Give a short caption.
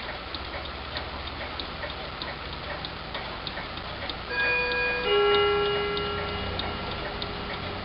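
Small Ansonia 8-day mantel clock movement ticking through its strip recoil escapement, an even run of rapid, sharp ticks.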